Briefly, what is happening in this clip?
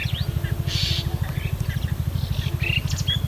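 Birds chirping and calling in short, scattered notes over a steady low hum.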